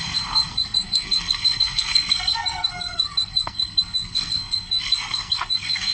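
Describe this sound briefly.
Hands crumbling, rubbing and sifting dry dusty powder in a plastic bowl, giving soft rough crunches in an uneven rhythm. Behind it a bird chirps in a fast, steady, high-pitched trill.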